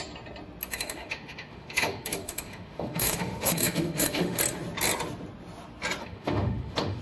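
Hand socket ratchet clicking in quick runs as it turns a bolt in a jam nut welded to a square steel-tube bracket, with a dull knock near the end.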